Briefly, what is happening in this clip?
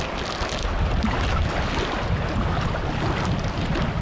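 Wind gusting on the microphone over the steady wash of a wide, fast-flowing river.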